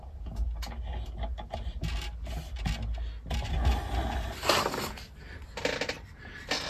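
Handling noise from the camera and things on a workbench being moved about: scattered clicks and light knocks, with rubbing scrapes. Two longer rustling scrapes come about four and a half seconds in and near the end.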